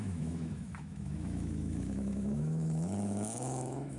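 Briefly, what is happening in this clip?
Rally-prepared BMW E36 Compact's engine being blipped and revved repeatedly as the car pulls away slowly.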